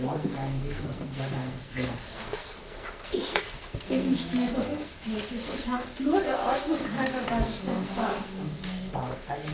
cologne, bayardsgasse 5, indo german consultancy services
inside the indo german consultancy services. small office where people apply for visa to travel to asian countries.
soundmap d - social ambiences and topographic field recordings
Cologne, Germany